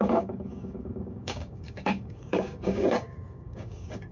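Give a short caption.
Handling noises.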